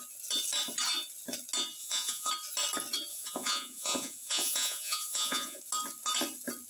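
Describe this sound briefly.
Slotted metal spatula stirring and scraping through garlic, onions and shallots sautéing in a metal pan, with a light sizzle underneath.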